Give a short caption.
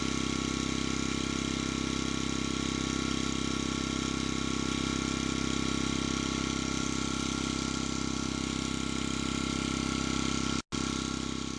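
Electric heat gun running steadily, its fan blowing hot air to shrink heat-shrink tubing over crimped wire splices.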